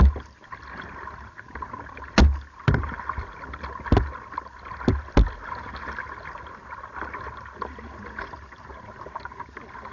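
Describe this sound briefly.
Slalom kayak paddled hard.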